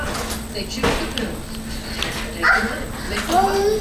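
A toddler's short vocal sounds: a brief call a little before three seconds in, then a longer one near the end that rises in pitch. A single light click comes just before them.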